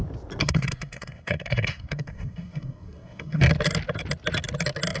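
Irregular bursts of scraping, rattling and knocking as a freshly caught sierra (snoek) is handled down into a plastic bucket. The loudest cluster comes about three seconds in.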